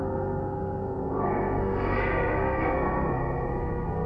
Soundscapes > Nature
Text-AeoBert-Pad-pings-16
aeolian, moody, rain, storm, pings, swells